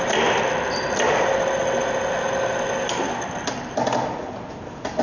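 Gear-head drill press running in tapping mode with a steady motor and gear hum, and two sharp clunks about half a second and a second in as the spindle reverses. The hum then fades as the machine slows, and a few lighter clicks of the controls follow.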